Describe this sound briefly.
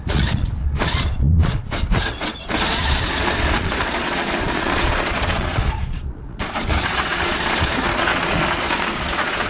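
Remote-control toy Ferrari Enzo's small electric motor and gears whirring as it drives, cutting out briefly several times as it stops and starts again.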